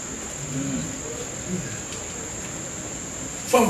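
A steady high-pitched whine runs throughout, with faint low voices in the room during the first couple of seconds.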